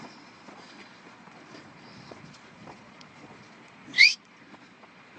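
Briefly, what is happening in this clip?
Footsteps crunching through snow.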